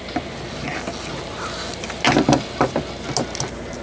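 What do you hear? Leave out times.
Scattered metallic clicks and knocks as the parts of a .22 LR bolt-action receiver and a screwdriver are handled on a wooden table.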